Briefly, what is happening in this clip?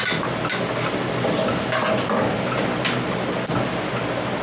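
A metal spoon clinking and scraping against a metal pot while curry powder is stirred into ginger and shallots frying in oil.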